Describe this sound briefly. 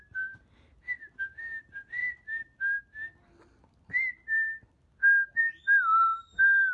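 A person whistling a tune.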